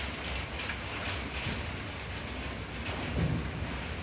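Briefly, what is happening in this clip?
Heavy rain falling steadily in a windstorm, a continuous downpour that swells briefly louder a few times.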